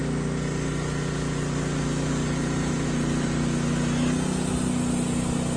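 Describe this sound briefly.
Kohler Command PRO 14 engine on a Wood-Mizer LX55 band sawmill running steadily at full throttle while its 10-degree SilverTip band blade cuts through an eastern red cedar log.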